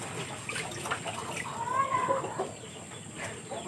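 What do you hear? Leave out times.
Poultry clucking: short calls scattered through.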